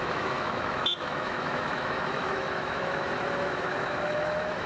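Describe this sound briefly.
Scania V8 trucks driving past one after another, engines running, their pitch climbing slowly as they pull through.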